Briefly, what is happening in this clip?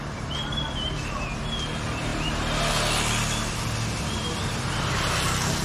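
Street traffic.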